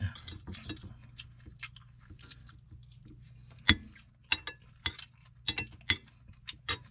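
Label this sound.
cutlery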